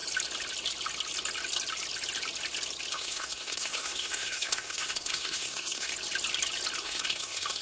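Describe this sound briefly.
Aquarium filter outflow splashing and trickling steadily into the tank's water surface, a continuous bright watery patter.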